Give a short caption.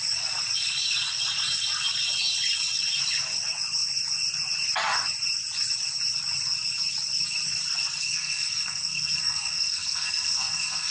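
Steady shrill drone of an insect chorus at several high pitches.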